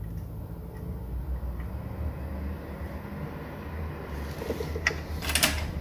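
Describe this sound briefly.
A steady low hum.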